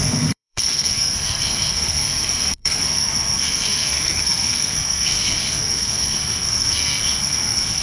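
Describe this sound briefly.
Night insects.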